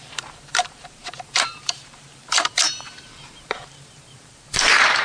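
A few sharp metallic clicks as the Rock Island TM22 .22 rifle is loaded and readied, then a single .22 rifle shot near the end, the loudest sound, with an echo that dies away.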